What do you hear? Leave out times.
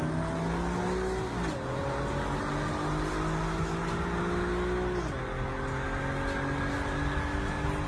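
Car engine at full throttle accelerating hard through the gears.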